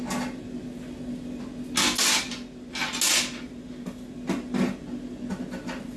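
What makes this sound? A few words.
flush plate fittings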